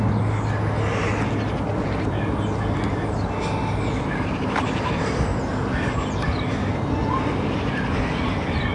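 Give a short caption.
Birds calling and chirping over street background noise.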